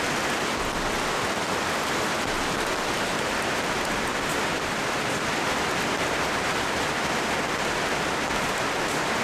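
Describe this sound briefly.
Steady heavy rain falling on a tarp shelter, an even dense hiss of many drops.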